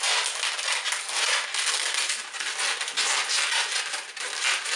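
Latex modelling balloons rubbing against each other and against bare hands as a balloon rose is twisted and the balloon's end is pulled through: a quick, irregular run of short scratchy rubs.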